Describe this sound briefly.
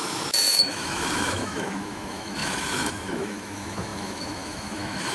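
Hollow-chisel mortising machine cutting a mortise in a wooden rail.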